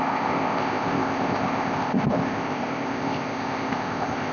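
Car driving slowly: steady road and engine noise, with one short thump about halfway through.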